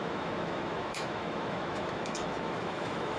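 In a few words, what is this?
screwdriver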